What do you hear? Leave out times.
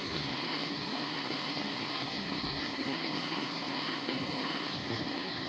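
Amtrak ACS-64 electric locomotive standing at the platform, its onboard equipment running with a steady hum and a thin whine.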